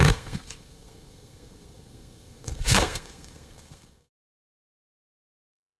Sound effects > Objects / House appliances
paper-towel-tearing
A sheet of paper towel being torn. Recorded with Zoom H6 and SGH-6 Shotgun mic capsule.
kitchen, tear, towel, paper